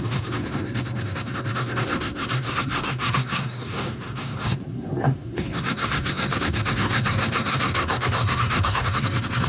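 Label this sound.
drawing on canvas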